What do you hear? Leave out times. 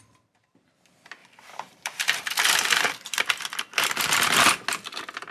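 LK150 plastic knitting machine's carriage pushed back and forth across the needle bed, knitting row after row.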